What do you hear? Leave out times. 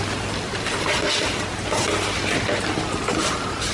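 Paper pages of a chunky handmade junk journal being turned and handled by hand: several short paper rustles and flicks.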